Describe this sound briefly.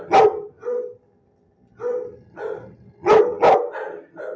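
A dog barking in bursts of a few barks each.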